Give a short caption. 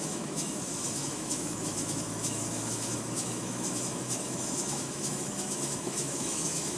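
Car engine hum and tyre and road noise heard from inside the cabin while driving at steady speed.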